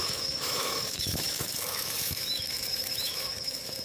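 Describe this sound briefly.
Scrub ambience: a steady high insect drone.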